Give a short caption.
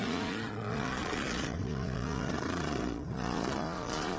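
Supercharged engine of a Holden HJ ute held at high revs during a burnout, its pitch wavering up and down, over a hiss from the spinning rear tyres.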